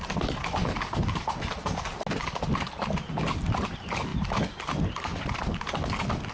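Hooves of two horses, a KWPN warmblood and the horse ahead of it, clip-clopping steadily on a gravel track.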